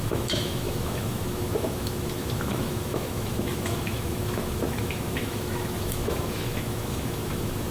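Two people chugging soda from plastic bottles: scattered faint gulps and small clicks, over a faint steady hum.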